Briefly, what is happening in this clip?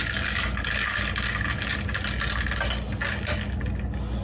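Ice cubes clinking and rattling against a drinking glass and a stainless steel straw as an iced latte is stirred.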